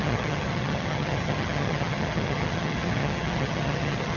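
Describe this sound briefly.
São Paulo Metro Line 15 monorail trains running on the elevated guideway, heard from afar as a steady, even rush of noise.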